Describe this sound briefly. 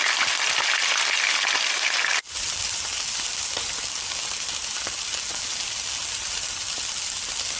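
Food frying in hot oil in a wok, a loud sizzle full of crackling pops.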